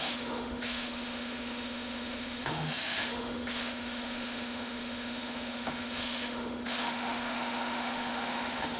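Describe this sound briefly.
JQ 6000 laser tube-cutting machine cutting steel pipe.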